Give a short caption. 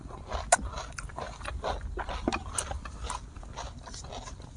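Close-miked eating: chewing and biting on grilled duck, with many small wet clicks and smacks.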